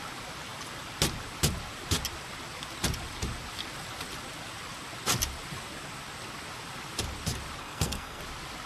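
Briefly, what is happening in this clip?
Thin split-bamboo strips clicking, knocking and scraping against the bamboo rails as they are woven in and out of a wall frame. Irregular sharp clicks and short scrapes come over a steady faint hiss.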